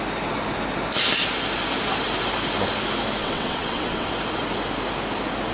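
DMG Gildemeister Twin 65 CNC lathe running a machining cycle: a steady hissing machine noise, with a brief louder hiss about a second in.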